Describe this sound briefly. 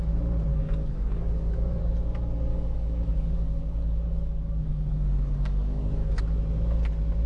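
SUV engine running steadily as it drives slowly over a bumpy dirt track, heard from inside the cabin. The drone rises and falls a little with the throttle. There are a few knocks and rattles from the bumps.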